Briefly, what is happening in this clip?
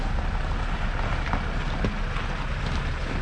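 An engine running steadily, with a constant low hum and a rushing noise over it, and a few light knocks.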